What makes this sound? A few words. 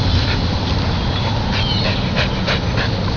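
dog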